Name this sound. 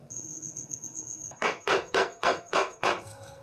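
metal knocks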